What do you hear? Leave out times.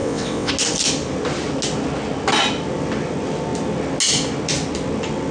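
Crab leg shell being snapped and cracked apart by hand: about six sharp cracks and clicks spread through.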